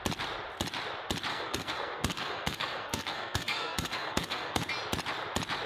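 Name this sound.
gunfire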